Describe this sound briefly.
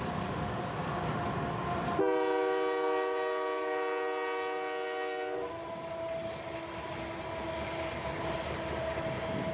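Loaded freight train led by diesel locomotives rolling past.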